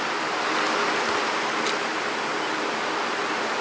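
Steady, even outdoor background hiss of a golf course at a quiet moment, with no distinct events apart from a faint tick about two seconds in.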